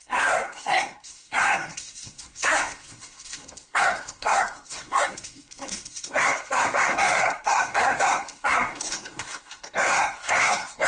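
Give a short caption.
Long-haired dachshunds barking excitedly in quick runs of short, loud barks with brief pauses between, a homecoming greeting.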